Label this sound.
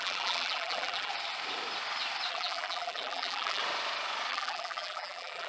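insect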